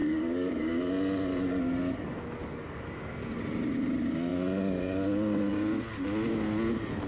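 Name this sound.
dirt bike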